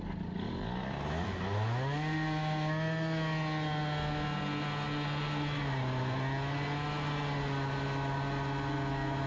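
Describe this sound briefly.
Two-stroke moped engine, fitted with a Polini kit and a BOOST cylinder head, pulling away under throttle.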